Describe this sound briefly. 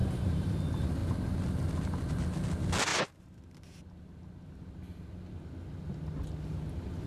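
Steady low hum of a car engine and the surrounding traffic, heard from inside the cabin while creeping in a traffic jam.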